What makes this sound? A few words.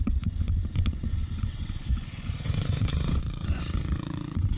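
dirt bike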